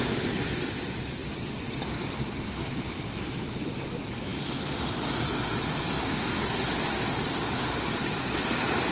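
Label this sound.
surf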